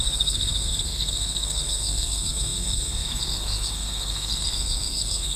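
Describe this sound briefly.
Night insects chirping.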